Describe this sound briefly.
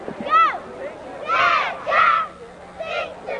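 Young cheerleaders shouting a cheer together.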